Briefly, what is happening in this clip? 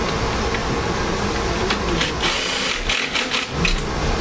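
Hand ratchet on a long extension turning bolts in a car's engine bay, in two spells of quick clicking, over a loud, steady background noise.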